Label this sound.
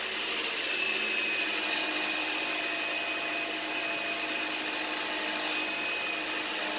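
car engine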